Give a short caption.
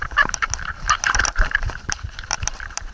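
Mountain bike rolling over a loose gravel dirt track: tyres crunching over stones and the bike rattling, with frequent sharp clicks and knocks.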